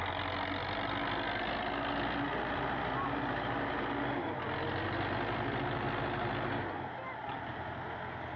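Farm tractor's diesel engine running hard under load while hauling a loaded trailer through soft dirt, with a steady low throb. It eases off about six and a half seconds in.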